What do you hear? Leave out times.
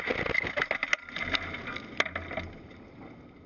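Sprint car crashing and flipping.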